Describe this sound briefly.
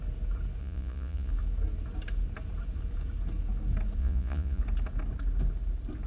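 Jeep crawling slowly over a rutted off-road trail: a steady low engine and drivetrain rumble, with frequent short rattles and knocks from the body and suspension as it works over the ruts.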